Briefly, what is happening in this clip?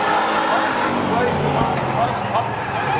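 A pack of Bomber-class stock cars racing past, their engines running loudly together, with spectators' voices from the grandstand over them.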